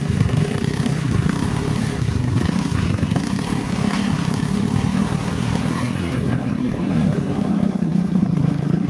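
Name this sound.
off-road buggy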